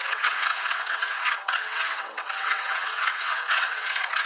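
Plastic bag of David Original Jumbo sunflower seeds crinkling as a hand handles it: a dense, loud crackle that stops just before the end.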